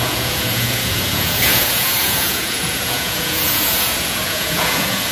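Steady hiss of outdoor background noise, with a low hum that fades out about a second in.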